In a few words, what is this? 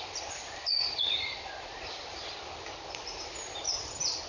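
songbird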